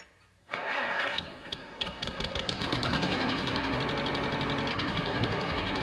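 A couple of short clicks, then an engine cranking unevenly for about two seconds before it catches and settles into a steady, evenly pulsing idle.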